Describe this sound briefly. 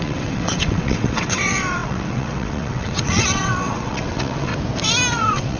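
Domestic cat meowing repeatedly.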